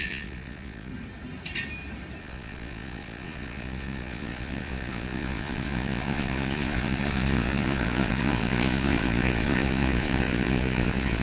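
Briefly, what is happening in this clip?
A slow-moving freight train's cars rolling past: a steady low rumble of wheels on rail.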